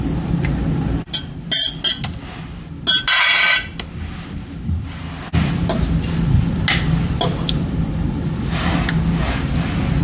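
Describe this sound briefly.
Metal fork clinking and scraping against a ceramic plate in short, irregular strikes as it pushes jelly cubes off.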